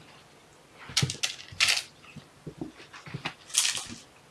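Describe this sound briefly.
Cats moving and playing: irregular short scratchy rustles and crunches, a dozen or so, with quiet between them.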